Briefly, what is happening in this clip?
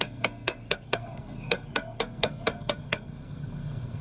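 Hammer striking a steel drift rod to tap a new ball bearing into the front wheel hub of a Bajaj RE three-wheeler.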